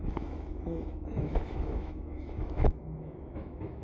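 A few light knocks and clinks over a steady low hum. The loudest knock comes near three seconds in, after which the hum drops.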